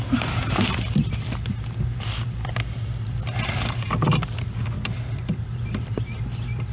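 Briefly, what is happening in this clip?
Scattered small metal clicks and taps of hands working the clutch master cylinder's pushrod end at the clutch pedal arm, over a steady low hum.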